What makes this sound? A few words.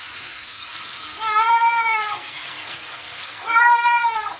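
cat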